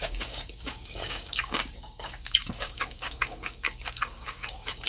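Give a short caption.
A person eating close to the microphone.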